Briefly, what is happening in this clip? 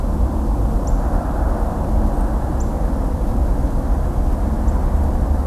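Steady low rumble of a car's engine and tyres heard from inside the cabin while driving slowly in traffic, with a few faint high chirps now and then.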